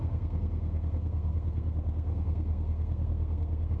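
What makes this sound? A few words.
aircraft engine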